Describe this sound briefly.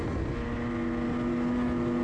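Snowmobile engine running under throttle while the sled travels.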